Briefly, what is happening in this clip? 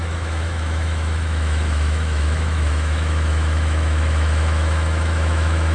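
Diesel engine of a small crawler bulldozer running steadily with a low, even hum while it pushes soil.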